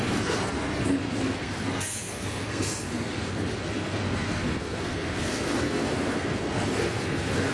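Freight train tank cars rolling past close by: a steady rumble and clatter of steel wheels on the rails.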